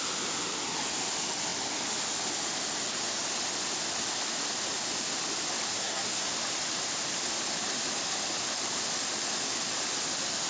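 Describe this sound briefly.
Steady rush of water pouring over the rock ledges of a large multi-tier waterfall.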